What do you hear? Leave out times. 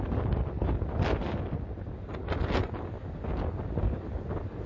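Strong gusty wind buffeting the phone's microphone on the open deck of a moving ferry: a heavy low rumble with frequent gusts.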